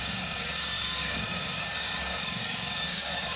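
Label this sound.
drill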